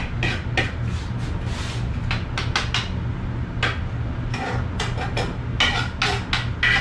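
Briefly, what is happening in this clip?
A metal utensil scraping and tapping risotto out of a stainless steel skillet onto a plate: a run of quick, irregular clicks and scrapes.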